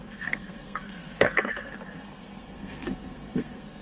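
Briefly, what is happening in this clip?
Porcelain teacup and saucer clinking as they are handled: light clicks with a short ringing tone.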